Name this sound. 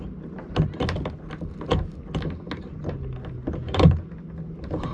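fish handling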